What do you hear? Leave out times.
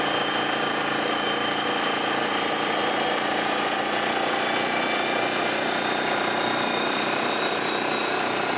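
ATV engine running steadily while riding along a gravel trail, its pitch drifting slowly up and down with speed.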